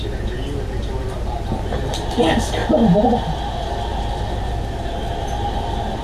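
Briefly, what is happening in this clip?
Television dialogue playing at low level in the room, a steady murmur of voices.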